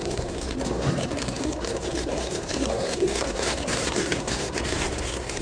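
Crumpled white paper being slowly unfolded by several people's hands: faint crinkling with many small crackles throughout.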